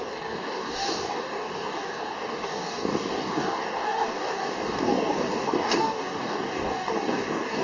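Steam traction engine running at the sawmill, its exhaust beating rapidly and steadily, with a short hiss of steam about half a second in and a sharp click about five and a half seconds in.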